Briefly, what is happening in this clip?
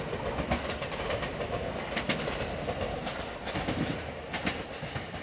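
Series 87 Twilight Express Mizukaze diesel-electric hybrid train running past, its wheels clicking over the rail joints.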